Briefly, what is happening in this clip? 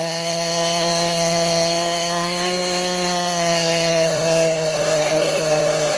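Two-stroke chainsaw with a long bar running at high revs while it cuts down into a wooden log.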